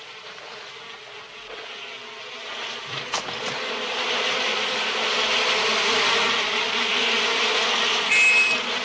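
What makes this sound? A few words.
bee swarm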